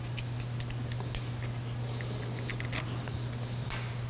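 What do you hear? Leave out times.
Scattered, irregular sharp metallic clicks and taps of a hex key and small socket cap screws against a cast-aluminium way wiper and the lathe carriage as the wiper is screwed in place. A faint steady low hum runs underneath.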